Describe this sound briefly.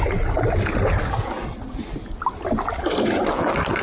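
Irregular light knocks, clicks and rustling of gear being handled aboard a plastic sit-on-top fishing kayak.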